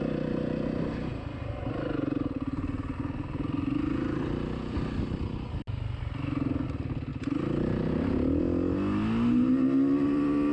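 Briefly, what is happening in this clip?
Dirt bike engine heard from on the bike while riding sandy trails, its pitch rising and falling as the throttle opens and closes.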